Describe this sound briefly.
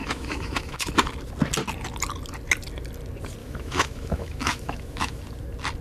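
Close-miked food and mouth sounds of spoon-and-sauce handling and eating.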